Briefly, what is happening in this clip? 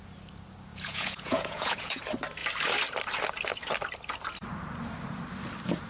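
A cleaver chopping red chilies on a wooden chopping board.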